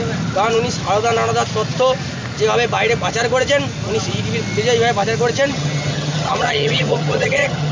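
A man speaking heatedly in Bengali, over a steady low hum of vehicle engines.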